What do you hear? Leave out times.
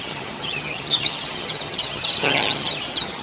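Canoe paddle strokes in calm water, faint.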